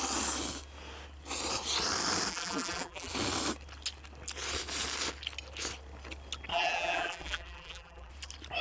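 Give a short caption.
Ramyeon noodles being slurped loudly by several people in a few long, noisy draws, with chewing between them.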